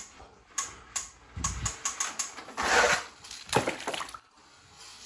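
A few sharp plastic clicks from a toy drop-tower playset, then a die-cast toy monster truck splashing into a plastic tub of water about two and a half seconds in, with a second short splash just after.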